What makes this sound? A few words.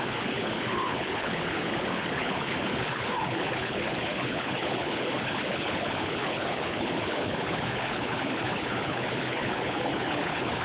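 river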